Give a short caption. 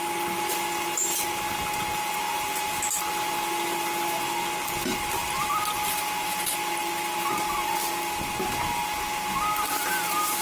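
Pancake batter cooking in butter in a stainless steel pan on a portable induction cooktop.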